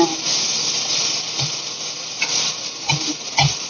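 Winged beans sautéing in a stainless steel pot with a steady sizzle, while a metal spoon stirs them and knocks against the pot four times.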